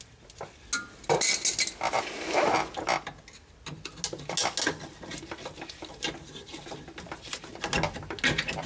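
Screwdriver prying and scraping at the clevis pin retainer on an air brake slack adjuster: irregular metal-on-metal clinks and scrapes, in clusters about one and a half seconds in and again near the end.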